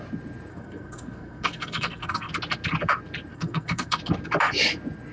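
Typing on a computer keyboard: a few separate key taps, then a quick run of keystrokes from about one and a half seconds in that stops shortly before the end.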